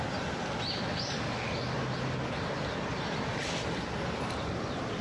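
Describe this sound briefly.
Birds calling outdoors.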